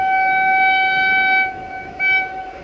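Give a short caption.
Horn of a Romanian class 60 (060-DA / LDE2100) diesel-electric locomotive.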